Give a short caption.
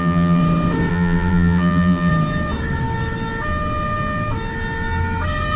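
Ambulance siren heard from on board over engine and road noise.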